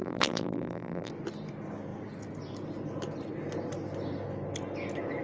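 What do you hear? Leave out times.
Crows cawing over and over, with close chewing and a few sharp clicks from eating chicken lollipop off the bone.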